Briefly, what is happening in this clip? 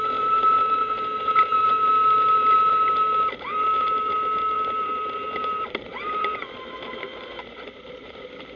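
Powerboat engine running at low speed with a steady hum.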